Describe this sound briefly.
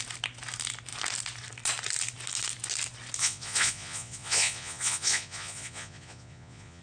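Clear slime packed with glitter, beads and sprinkles being squished and folded by hand, giving dense crackly clicks and pops.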